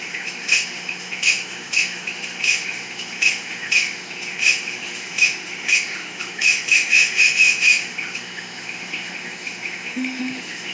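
A series of short, sharp clicks or taps, about one every two-thirds of a second, then a quicker run of them about six and a half seconds in that stops about a second and a half later, over a faint steady hum.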